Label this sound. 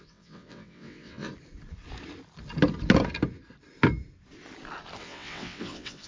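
kayak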